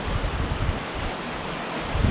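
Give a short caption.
Pedernales River water rushing through narrow limestone channels and small cascades, a steady rushing noise.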